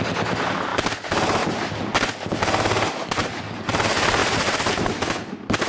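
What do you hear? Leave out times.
An Uzi submachine gun firing on full automatic in a series of bursts with short pauses.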